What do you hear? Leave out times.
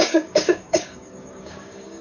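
A person coughing in short bouts.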